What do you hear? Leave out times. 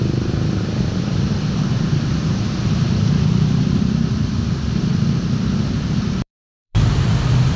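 Steady road traffic of cars and motorcycles passing on a wet road, a continuous rumble of engines with tyre noise from the wet surface.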